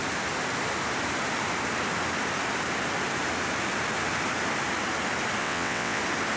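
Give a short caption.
River water spilling over a concrete dam spillway and churning in the whitewater below: a loud, steady rush.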